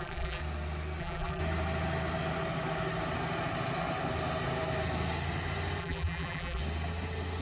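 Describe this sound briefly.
Diesel engine of heavy earthmoving machinery running with a deep, steady drone. It eases off and picks back up a few times.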